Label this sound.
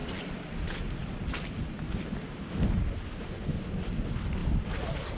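wind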